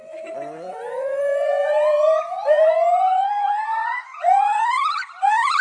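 White-cheeked gibbon calling: one long note that slowly climbs in pitch, then a run of short rising whoops, each a little higher than the last, about two a second.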